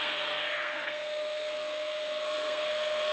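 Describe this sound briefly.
Dyson DC14 upright vacuum cleaner running on its newly fitted motor: a steady high whine over loud rushing airflow, with the clutch-driven brush bar spinning. The rushing noise changes in tone a few times along the way.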